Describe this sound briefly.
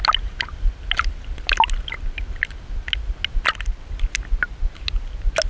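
Water sloshing and gurgling against a GoPro's waterproof housing as a dog swims, with a steady low rumble and frequent sharp clicks of water hitting the case.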